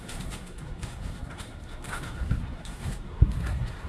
Sandown, Isle of Wight, UK - bus shelter in high wind
Number 8 bus shelter, sound of perspex windows rattling against metal frames in high winds. Crashing of the tide audible as well as the wind. Zoom H2n, handheld, recorded whilst standing inside the shelter